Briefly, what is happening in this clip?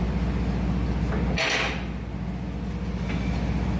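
Ship's engine-room diesel machinery running with a steady low hum.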